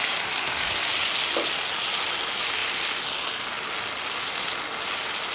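Chopped spinach and onions sizzling in a large aluminium pot as a metal spoon stirs them: a steady frying hiss.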